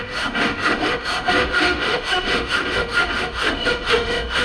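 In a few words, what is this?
hand file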